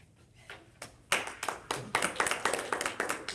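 Brief hand clapping from a small audience, starting about half a second in as a run of quick, sharp claps and stopping just before the end.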